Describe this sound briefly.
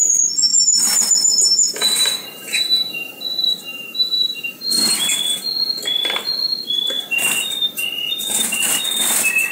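A domestic canary splashing and fluttering its wings in the water of a clip-on bird bath, in many short spells, while a canary sings.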